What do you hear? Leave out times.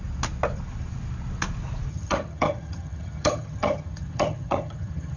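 Butcher's cleaver chopping a chicken on a wooden log chopping block.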